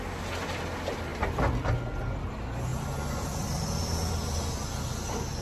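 Heavy diesel engines of a wheel loader and a dump truck running steadily, with a short clatter of loud knocks about one and a half seconds in as stone from the loader's bucket drops into the steel dump body.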